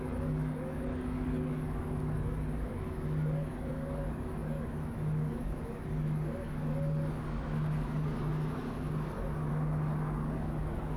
Soundscapes > Urban
Empty Streets
Droning atmospheric urban track.
ambient, urban